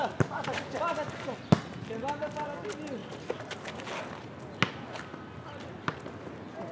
New York, NY, USA - Volleyball match in Evergreen Park, Queens
Sounds from a volleyball match in Evergreen Park, Queens.
United States, 2 May 2022